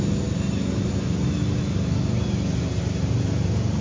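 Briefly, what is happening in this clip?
Steady low rumble of a running motor, with an even hum and no breaks.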